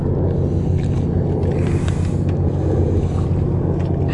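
A boat's motor humming steadily at a low pitch, with some wind noise on the microphone.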